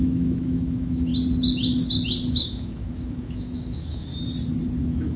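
A songbird singing a short phrase of about five quick rising whistled notes, followed by a few fainter high notes.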